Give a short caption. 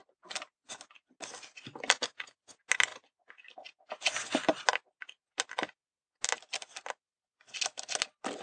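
Steel tweezers and a small circuit board handled on a wooden tabletop: irregular clusters of small clicks, taps and scrapes with short pauses between, as tiny surface-mount parts are picked up and set in place.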